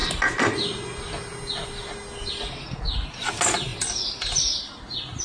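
A bird chirping over and over, a short falling chirp about twice a second, with a few sharp knocks and clicks, the loudest in the middle.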